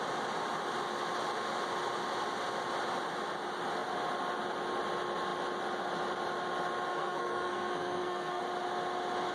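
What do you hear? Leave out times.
Valmet 603S feller buncher running steadily as the machine drives and turns, with its engine noise even throughout and a few steady whining tones on top.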